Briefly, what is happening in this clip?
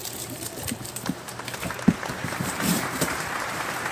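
Applause.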